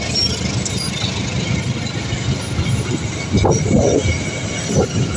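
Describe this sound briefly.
Indonesian passenger train coaches rolling past, their wheels rumbling steadily on the rails.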